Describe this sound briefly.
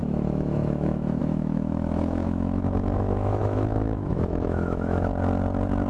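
Bajaj Pulsar NS200's single-cylinder engine revving up and dropping back several times as the motorcycle accelerates and shifts gears, with a steady low rumble underneath.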